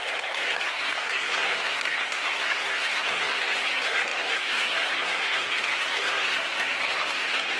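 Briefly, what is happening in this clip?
Large crowd applauding steadily, many hands clapping at once in a dense, unbroken round of applause.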